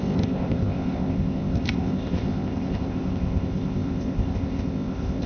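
Steady low hum of a parked vehicle running, heard from inside its cabin, with a few faint clicks of a man chewing a burrito, the sharpest about one and a half seconds in.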